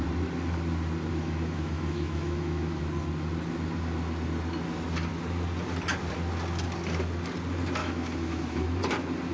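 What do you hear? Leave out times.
Caterpillar hydraulic excavators' diesel engines running steadily under load while digging dirt and loading a dump truck, with a few short sharp clanks from the bucket and the truck bed as it is loaded.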